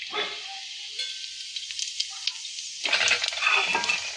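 Cumin seeds frying in hot oil in a kadhai: a steady sizzle with small pops, growing louder about three seconds in.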